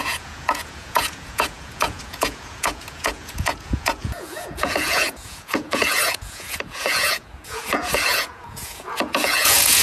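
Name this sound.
griddle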